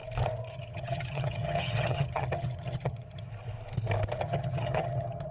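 Cyclocross bike ridden over a rough dirt and leaf-covered trail, heard from a handlebar-mounted camera: a steady low rumble of wind and tyres, with frequent sharp knocks and rattles as the bike goes over bumps.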